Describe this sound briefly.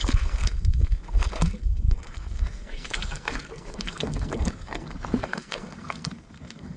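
Water splashing and sloshing in irregular bursts: a hooked brook trout thrashing at the surface as it is played in, and a dog wading through the shallows.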